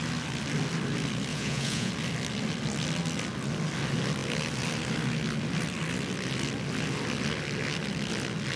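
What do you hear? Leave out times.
Engines of a pack of racing quad bikes running together in a dense, steady buzz.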